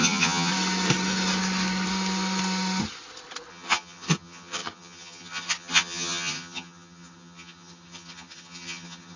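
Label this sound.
motor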